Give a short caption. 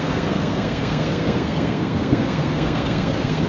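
Mercury outboard on a Boston Whaler center-console running through rough inlet water, with hull spray and waves splashing and wind buffeting the microphone.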